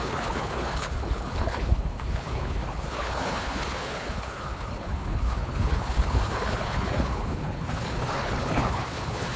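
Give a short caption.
Surf washing onto a sandy beach, the noise swelling and falling back wave after wave, with wind buffeting the microphone as a low rumble.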